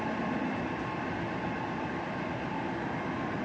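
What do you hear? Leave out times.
Tokyo Metro 07 series electric train running, heard on board: a steady rumble of wheels on rail with the motor whine of its VVVF inverter drive on top.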